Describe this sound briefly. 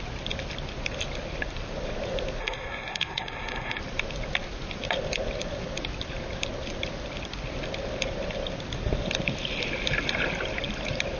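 Underwater sound over a shallow coral reef.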